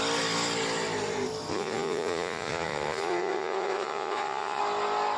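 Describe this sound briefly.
Drag race cars launching from the line and accelerating hard down the strip at full throttle.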